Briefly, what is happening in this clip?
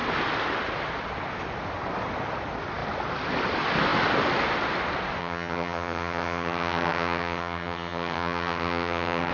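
Small sea waves lapping and washing up on a sandy shore.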